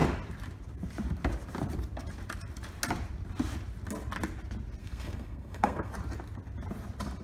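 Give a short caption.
Stiff cardboard display box being folded into shape on a table: irregular rustling, creasing and scraping of the panels.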